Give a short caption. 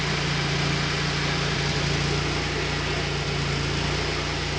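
Lincoln Electric Ranger 250 engine-driven welder's engine starting on choke and running steadily.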